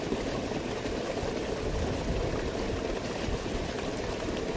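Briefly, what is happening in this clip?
Stream water rushing and splashing over boulders in a small cascade, a steady unbroken rush.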